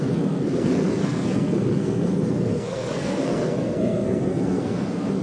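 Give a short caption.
Stormy sea.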